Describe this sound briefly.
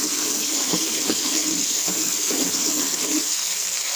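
Sliced onions sizzling steadily in hot oil in an aluminium pot as they fry to a light golden colour, stirred with a spoon.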